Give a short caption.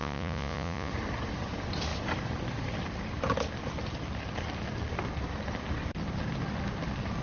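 A large metal wok of shellfish steaming and simmering over an outdoor cooking fire, a steady low rumbling hiss. A few light clinks of a metal spoon.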